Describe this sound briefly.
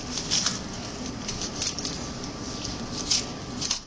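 Dry papery husks being torn and peeled off tomatillos by hand: irregular crackling and rustling, with short sharp clicks scattered throughout, over a steady low hum.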